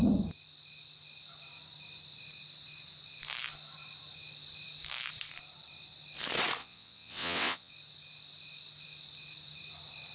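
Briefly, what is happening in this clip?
Crickets chirring steadily in a night-time chorus, with a fast, even pulse.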